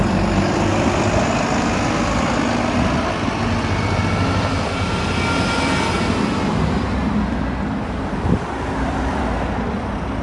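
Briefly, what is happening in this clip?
Double-decker buses driving past.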